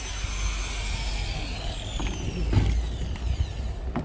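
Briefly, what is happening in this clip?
Handheld angle grinder cutting through a sheet of OSB board with a loud, steady, high-pitched whine.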